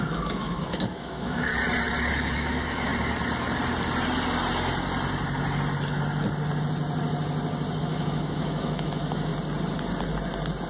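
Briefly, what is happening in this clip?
Vehicle engine running while driving, heard from inside the cabin, its pitch shifting with speed and gear changes.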